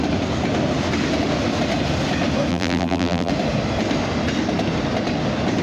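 Enclosed auto-rack freight cars rolling past, a steady loud rumble and clatter of steel wheels on the rails.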